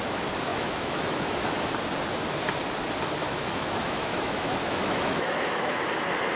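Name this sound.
running water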